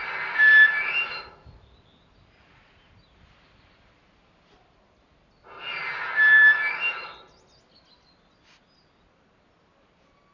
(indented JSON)
{
  "title": "Třeboň, Czech Republic - Local brewery in Trebon",
  "date": "2009-05-03 10:51:00",
  "description": "The sound of beer being cooked?",
  "latitude": "49.00",
  "longitude": "14.77",
  "altitude": "433",
  "timezone": "Europe/Prague"
}